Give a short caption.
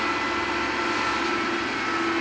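Tipper truck's engine running steadily under load, driving the hydraulic ram that raises the dump trailer's body, with a steady hum that holds one pitch.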